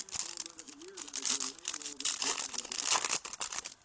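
Foil wrapper of a trading-card pack crinkling and tearing as it is handled and ripped open, a run of sharp crackles that is loudest around two and three seconds in.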